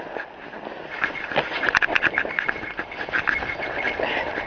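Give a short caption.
Mountain bike ridden over a snow-covered trail: tyres crunching through snow under a run of irregular clicks and rattles from the bike over bumps.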